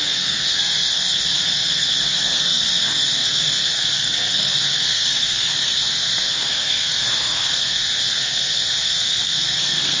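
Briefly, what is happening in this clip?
Steady, high-pitched insect chorus droning without a break, with a few faint short chirps over it.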